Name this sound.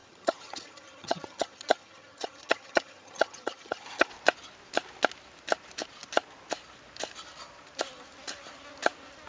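knife chopping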